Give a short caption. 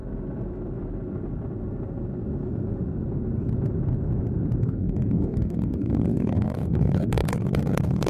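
Atlas V rocket's RD-180 first-stage engine during ascent.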